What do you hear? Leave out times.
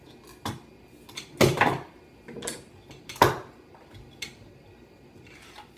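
Metal kitchen utensils knocking and clattering: a stainless potato ricer and a kitchen knife handled on a wooden cutting board. About seven separate sharp clacks.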